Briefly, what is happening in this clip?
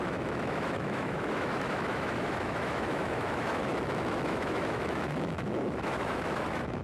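Loud, steady wind rush buffeting a helmet camera's microphone in skydiving freefall.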